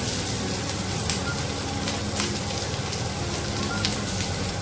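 Shrimp sizzling in oil on a hot sizzling plate: a steady frying hiss with a few sharp crackles.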